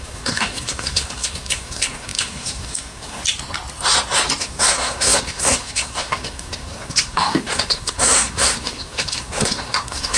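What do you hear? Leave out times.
A person eating glazed chicken.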